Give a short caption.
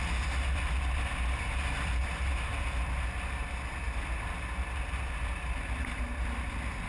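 Steady wind buffeting on the microphone of a camera mounted on a moving Kawasaki KLR 650 dual-sport motorcycle, with the bike's single-cylinder engine and road noise underneath.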